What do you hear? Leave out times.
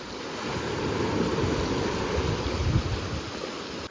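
Small waves washing up a sandy beach among boulders and draining back.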